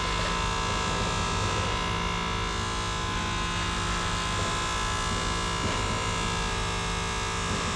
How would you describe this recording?
Recorded with a pair of DPA 4060s and a Marantz PMD661.